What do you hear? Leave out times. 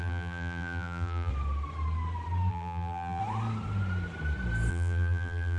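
Fire truck siren wailing: each cycle rises quickly, holds high.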